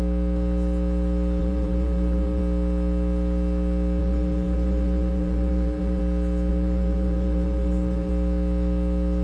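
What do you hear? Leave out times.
Steady electrical mains hum in the audio feed, a low buzz with a stack of overtones and a faint rapid flutter in its lower part.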